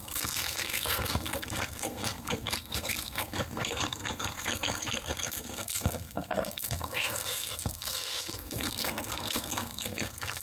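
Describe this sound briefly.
Close-miked crunching and chewing of crispy, sauce-coated fried chicken: a dense, continuous run of crackly bites.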